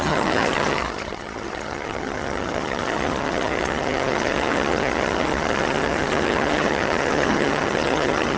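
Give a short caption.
Steady rush of river water.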